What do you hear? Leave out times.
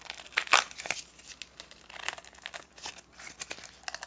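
Thin plastic film lid being peeled off a plastic jelly cup: crackling and tearing of the film.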